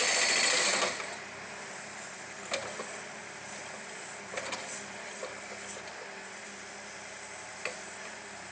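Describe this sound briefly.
Excavator-mounted hydraulic breaker hammering into a firewood round to split it, in four bursts of rapid hammering.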